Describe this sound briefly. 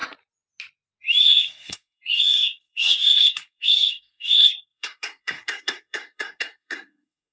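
Birds chirping and calling.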